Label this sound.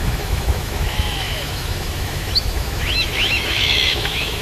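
birds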